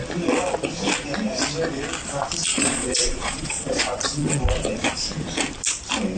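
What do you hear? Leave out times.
Close-up chewing and biting of crunchy batter-fried fish, with small crunches and mouth clicks throughout.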